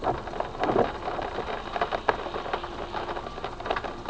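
Rain pattering on a car's roof and windshield, heard from inside the cabin: a steady haze of many small taps.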